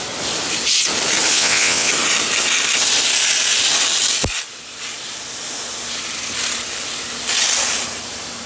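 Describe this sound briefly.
Water spraying hard from a hose wand onto a utility vehicle's radiator and front end, rinsing out coil cleaner and mud.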